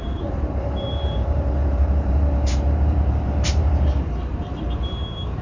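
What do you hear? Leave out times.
Engine and road noise heard from inside a moving vehicle: a steady low rumble that swells and eases, with short high beeps, three in a row and later two more, and a couple of sharp clicks.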